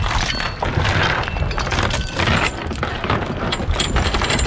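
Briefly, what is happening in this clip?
Twin 225 hp outboard motors running under way at speed, with wind and water rushing past the hull.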